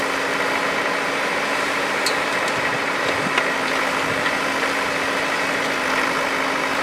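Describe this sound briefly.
JCB 3DX backhoe loader's diesel engine running steadily with a constant hum while the hydraulic backhoe arm digs and loads soil.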